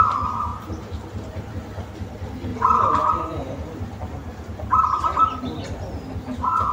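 Caged zebra dove (perkutut) cooing: four short phrases of rapid coo notes, roughly two seconds apart.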